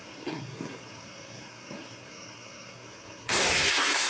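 Solenoid-valve air cannon firing an empty caulking tube from a 2-inch ABS barrel at 350 psi, about three and a half seconds in: a sudden loud blast of released air lasting about a second as the tube smashes into a radio. A faint steady hum runs before the shot and cuts off with it.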